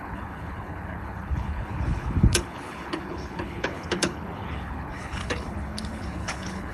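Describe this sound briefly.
Car keys jangling and clicking as the ignition key is worked out of the steering column with the four-speed shifter in reverse, as this Ford requires.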